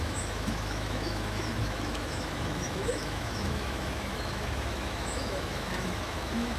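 Small birds chirping a few times, faint, over a low steady outdoor rumble.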